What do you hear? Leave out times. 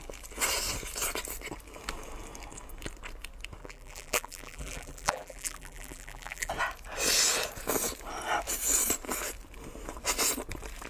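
Close-miked eating sounds: biting and chewing braised pig's trotters, with wet, sticky mouth clicks and smacks coming irregularly throughout.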